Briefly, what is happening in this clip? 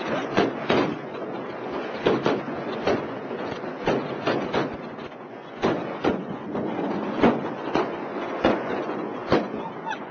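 Fireworks exploding at close range: a dense, irregular run of loud bangs over a steady crackle.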